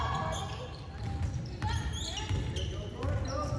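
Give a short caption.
A basketball game in a gym: a ball bouncing on the hardwood court under many voices of players and spectators calling out, echoing in the large hall.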